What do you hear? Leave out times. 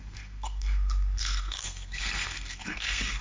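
Potato chips being bitten and chewed: a run of irregular crisp crunches with short pauses between them.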